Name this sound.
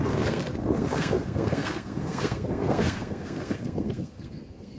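wading footsteps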